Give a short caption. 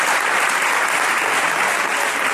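Large audience clapping.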